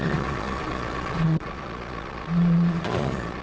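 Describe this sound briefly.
Three-axle dump truck's engine running as its tipper bed lowers after dumping stone chips.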